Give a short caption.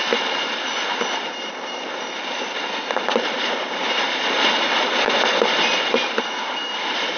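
Airflow rushing over a paraglider pilot's camera microphone in flight, broken by irregular sharp cracks and crackles of wind buffeting, with faint repeated high beeps behind.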